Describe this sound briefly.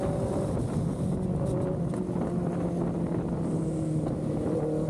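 Benelli TNT 600i inline-four motorcycle engine and exhaust running. Its pitch climbs slowly and falls back several times, as in accelerating through the gears.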